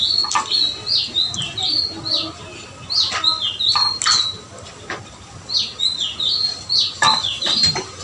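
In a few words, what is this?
bird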